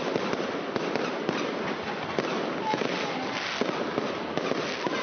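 Aerial fireworks going off in quick succession, a dense run of cracks and bangs with a few short whistling tones.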